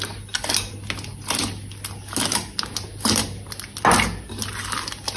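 Plastic crinkling and rustling in a series of about five scrunching strokes roughly a second apart, the loudest a sharp one about four seconds in.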